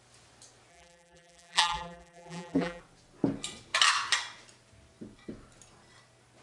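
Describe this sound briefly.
Plates and cutlery set down one at a time on a wooden coffee table.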